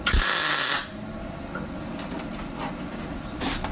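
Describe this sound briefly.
MIG wire-feed welder arc welding metal spacers.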